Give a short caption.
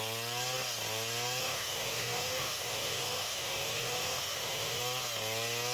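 Stihl chainsaw running at full throttle, cutting lengthwise along a palm log.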